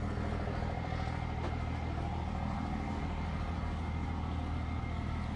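A vehicle engine idling steadily, a low even drone with no change in speed.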